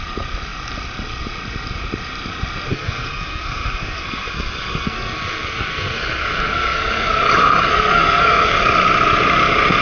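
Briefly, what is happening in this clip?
Motor of a 1/20 scale radio-controlled Damen Stan pushy cat model tug running.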